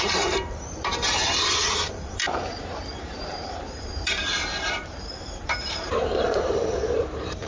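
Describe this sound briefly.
Metal spatula scraping and clinking against a steel wok while stirring coconut milk that is boiling down into coconut oil.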